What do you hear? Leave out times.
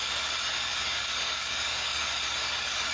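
Steady hiss with a low hum beneath it, unchanging throughout.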